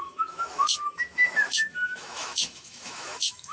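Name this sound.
chirping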